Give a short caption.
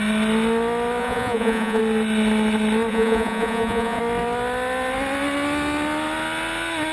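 Sport motorcycle's engine heard from onboard at track speed, with wind rush.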